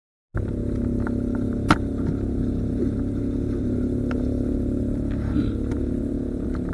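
A steady low engine drone, starting after a brief cut to silence at the very beginning. A single sharp click, the loudest sound, comes about two seconds in, and a few faint ticks follow.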